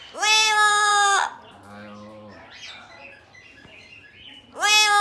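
Double yellow-headed amazon parrot vocalizing: two loud, drawn-out calls of about a second each, one near the start and one near the end, with quieter low-pitched mumbling chatter between them.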